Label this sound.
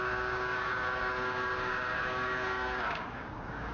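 electric motor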